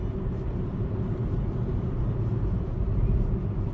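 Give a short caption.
Steady road noise and engine hum inside a moving car, heard from the cabin: a low rumble of tyres on tarmac at around 35 mph.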